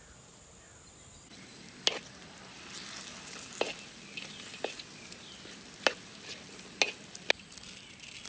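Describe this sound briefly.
Food sizzling and frying in a hot wok over a wood fire.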